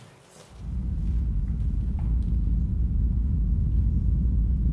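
A steady low rumble starts abruptly about a second in and holds, with a faint high steady tone joining near the end.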